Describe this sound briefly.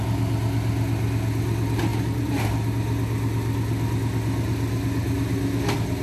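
Concrete pump truck's engine running steadily at idle.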